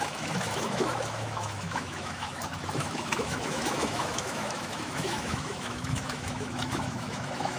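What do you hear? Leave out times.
Small sea waves lapping and trickling against shoreline rocks, a soft steady wash.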